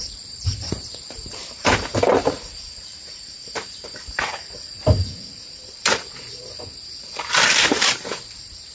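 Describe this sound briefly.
Scattered knocks, rustles and scrapes of dry sticks and wood being handled and raked together on dirt.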